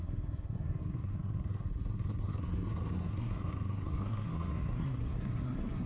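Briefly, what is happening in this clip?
A vehicle engine running steadily under way, with constant rushing road and wind noise. The engine's pitch dips a few times.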